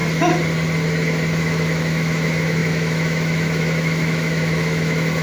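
A steady machine hum with a constant low tone that does not change, and a short voice sound about half a second in.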